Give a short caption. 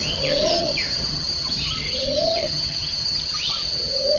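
Forest ambience: a steady high-pitched insect drone.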